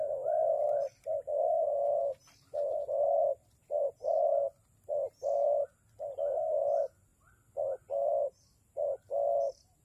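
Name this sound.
dove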